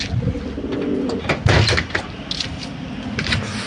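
Domestic pigeons cooing low, with a sharp knock about one and a half seconds in and a few lighter clicks.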